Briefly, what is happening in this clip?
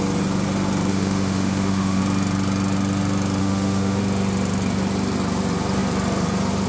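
Brand-new Benchmark 200 cc self-priming lawn mower engine, electric-started with no choke, running loud and steady at one speed.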